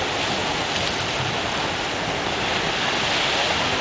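Steady wash of small lake waves along the shore, mixed with wind on the microphone.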